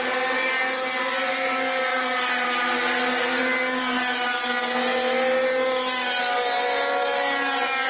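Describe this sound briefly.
Several pocket bike (minimoto) engines racing at high revs, a continuous buzzing whine. The pitch of several overlapping engines rises and falls as the riders accelerate, brake and pass.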